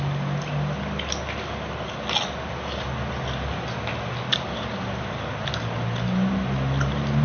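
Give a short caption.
A person eating curried red snapper head by hand, close to the microphone: chewing and sucking sounds with many small scattered clicks.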